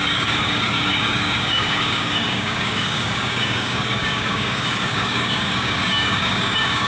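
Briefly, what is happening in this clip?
Tsunami sound decoder's GE FDL-16 diesel prime-mover sound playing through an HO-scale C44-9W model locomotive's small speaker, running steadily as the model backs slowly toward its train.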